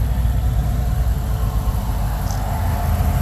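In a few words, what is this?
car engine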